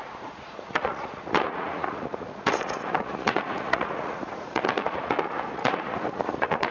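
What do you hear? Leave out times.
Aerial fireworks shells bursting.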